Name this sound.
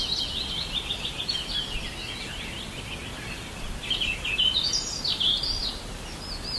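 songbird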